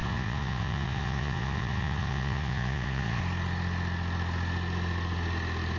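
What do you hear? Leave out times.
Mahindra 3525 tractor's three-cylinder diesel engine running steadily under work as it pulls a box blade through dirt, with a thin steady whine above the engine note.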